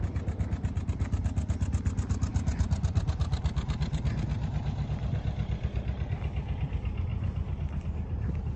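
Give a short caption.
A canal narrowboat's engine running with a fast, even chugging pulse.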